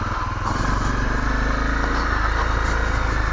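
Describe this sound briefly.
Honda CRF250L's single-cylinder four-stroke engine running steadily while the dual-sport motorcycle is ridden along a dirt trail.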